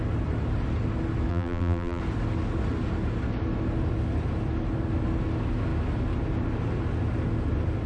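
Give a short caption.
Heavy diesel engines and a snowblower running steadily while snow is blown into a dump truck: a constant engine drone with a steady low hum and an even rushing noise.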